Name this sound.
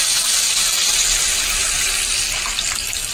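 sizzling pan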